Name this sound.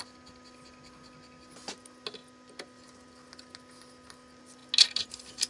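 power drill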